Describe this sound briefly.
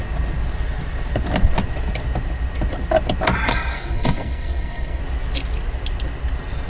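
Scattered sharp plastic clicks and light rattling of wiring connectors being handled and plugged into the back of a 2006 Ford F-550's gauge cluster, with a few louder single clicks among them, over a low steady hum.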